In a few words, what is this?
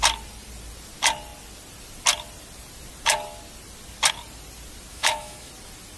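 clock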